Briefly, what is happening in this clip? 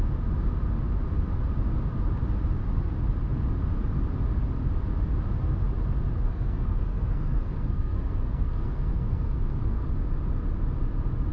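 Mercedes 190D's 2.5-litre five-cylinder OM602 turbodiesel running at a steady cruise, heard from inside the cabin. Its deep, even rumble is joined by a faint steady higher tone.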